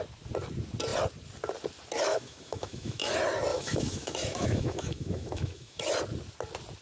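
A long metal spoon stirring a thick masala paste in a steel pan, with repeated sharp clicks and scrapes against the metal. The paste sizzles as it fries.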